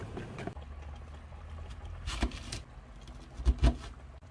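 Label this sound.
knife chopping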